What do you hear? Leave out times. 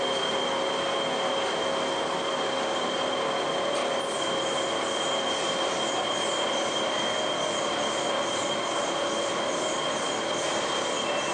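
Industrial washer extractor running: a steady mechanical noise with a high-pitched whine throughout.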